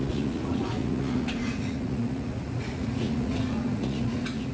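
Metal wok spatula clacking and scraping against a wok as egg fried rice is stir-fried, about eight irregular clanks. They sit over a steady kitchen hum with a constant low tone.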